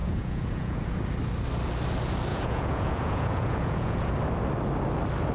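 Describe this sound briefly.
Wind buffeting the microphone on a moving motorcycle, over the steady low hum of its engine.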